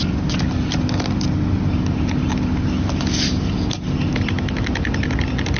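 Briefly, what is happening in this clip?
Small clicks and scrapes of a screwdriver and a thin metal pick working on an angle grinder's plastic housing and brush holder.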